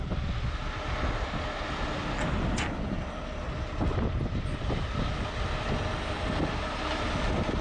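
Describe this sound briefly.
Heavy rotator tow truck's diesel engine running under load, driving the hydraulic boom as it lifts a loaded 20-foot shipping container, with a faint steady whine over the engine noise.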